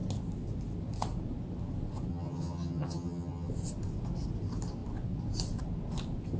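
Scattered faint clicks and taps of fingers handling the plastic parts of an S.H.Figuarts action figure, over a steady low background hum.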